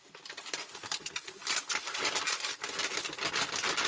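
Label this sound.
plastic bag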